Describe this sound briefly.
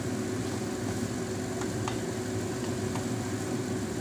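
Fried eggplant tipped from a plate into a frying pan of vegetables.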